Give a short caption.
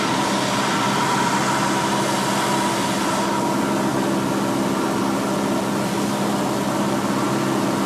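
Cessna 172's single piston engine, upgraded to 180 hp, and its propeller running steadily, heard inside the cockpit as a constant drone with rushing wind noise, on an instrument approach to landing.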